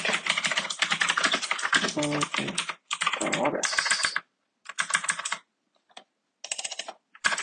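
Fast typing on a computer keyboard, in quick runs of keystrokes broken by short pauses.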